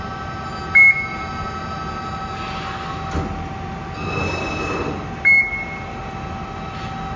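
Amada RG-25 hydraulic CNC press brake running: a steady hum from its hydraulic unit, broken by two short, loud, high beeps about four and a half seconds apart. A brief rush of noise comes just before the second beep, as the control steps to the next bend and the back gauge repositions.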